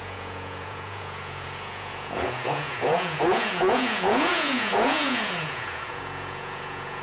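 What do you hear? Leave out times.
2009 Yamaha YZF-R6's 599 cc inline-four engine idling steadily.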